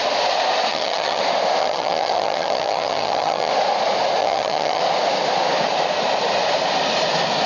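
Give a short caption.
A Class 60 diesel locomotive runs past with its engine humming.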